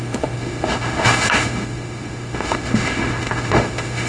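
Paper rustling as a hardcover picture book is handled and a page is turned. There is a sharp tap about one and a half seconds in and another near the end.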